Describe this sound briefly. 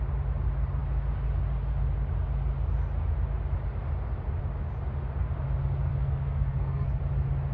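Steady low drone of towboat diesel engines pushing barges, over an uneven low rumble.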